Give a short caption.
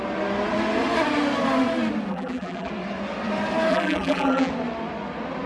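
IndyCars, each powered by a 2.2-litre twin-turbocharged V6, passing one after another.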